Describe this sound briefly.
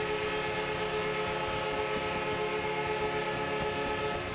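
Arena goal horn sounding after a home goal: one long, steady blast like a train horn, with several tones held together.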